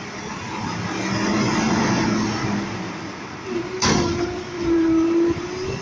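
Front-loading garbage truck's engine revving up to drive the hydraulic lift arms, with a loud metal clang about three and a half seconds in as the forks lift the steel cardboard bin off the ground, then a steady hydraulic whine as the arms raise it.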